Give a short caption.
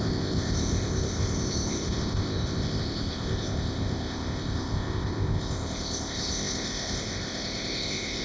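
Norfolk Southern freight train moving away down the track: a steady low rumble that slowly fades.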